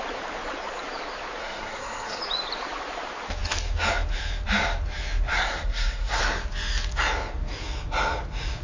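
A forest stream running steadily, with a few faint bird chirps about two seconds in. About three seconds in it gives way to a man's quick, frightened panting, about two breaths a second, over a low rumble.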